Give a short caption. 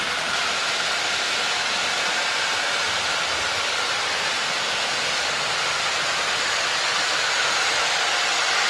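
Model trains running on the layout's track: a steady whirring of the small electric motors and the wheels on the rails.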